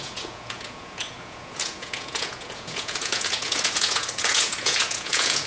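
Plastic snack wrapper crinkling and crackling as it is worked open by hand, the crackles sparse at first and growing denser and louder about halfway through.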